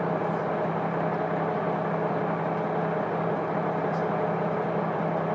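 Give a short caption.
Diesel engine of a KiHa 200 railcar running at a steady, unchanging pitch, heard inside the passenger cabin from the seat directly above the engine with the windows shut.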